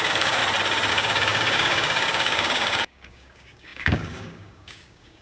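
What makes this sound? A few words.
metal shear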